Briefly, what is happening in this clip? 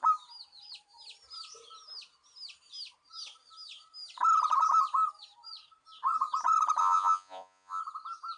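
Zebra dove (perkutut) cooing.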